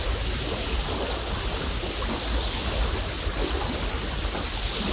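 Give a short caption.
Wind blowing through tall lakeshore grass, a steady rushing hiss over a low wind rumble, swelling in gusts now and then.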